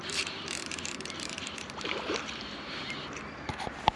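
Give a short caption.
Baitcasting reel being cranked, its gears whirring and clicking as a pike is reeled in on the line.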